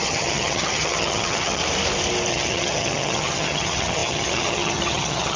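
Steady rush of running water from a stream.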